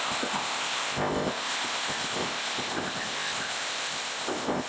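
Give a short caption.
Sea surf washing and breaking in a steady rush, with gusts of wind buffeting the microphone.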